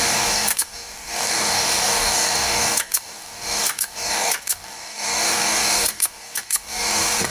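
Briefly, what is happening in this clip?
Pneumatic nailer firing nails into pallet boards.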